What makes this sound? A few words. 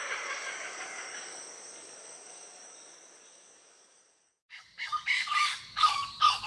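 kookaburra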